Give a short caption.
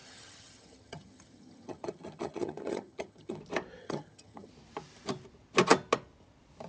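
Stepper motor drive modules being slid and shifted by hand on the metal base plate of a controller box.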